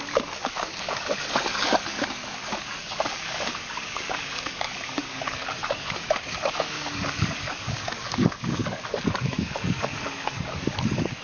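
Rottweiler wading and splashing in shallow sea water: an irregular run of short splashes, with some dog sounds mixed in.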